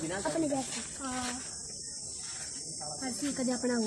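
People talking in short snatches over a constant high-pitched hiss.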